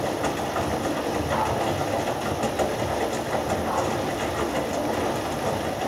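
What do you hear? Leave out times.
Hoover Dynamic Next front-loading washing machine's drum tumbling a wet load in the main wash of a cotton 60 °C cycle, with water and laundry sloshing steadily.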